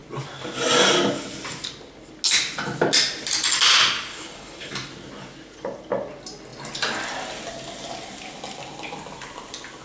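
A drinking glass set down hard on a wooden table, then aluminium soda cans clattering as one is picked up, followed by orange Fanta pouring steadily from the can into the glass.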